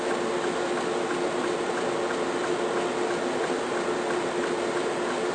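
Pulsed laser welding system running while its XY motion table traces a circle: a steady machine hum with a low tone, and faint regular ticks as the laser fires its welding pulses.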